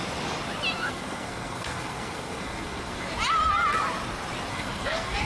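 A child's high-pitched shout, wavering in pitch, a little over three seconds in, with a few shorter, fainter young voices calling before and after it.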